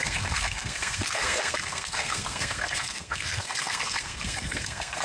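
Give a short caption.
Wet retted jute fibre being washed by hand in pond water: irregular sloshing and splashing.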